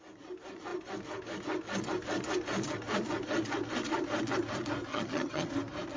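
Rapid, rhythmic scraping strokes, about five a second, with a steady low tone underneath.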